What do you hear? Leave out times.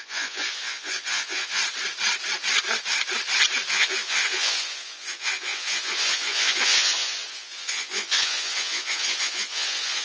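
Fiskars folding hand saw cutting through a dead birch log in rapid back-and-forth strokes, with a few short pauses between runs of sawing.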